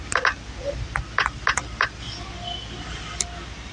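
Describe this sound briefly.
Fingertip taps on a phone's touchscreen keyboard while typing a search.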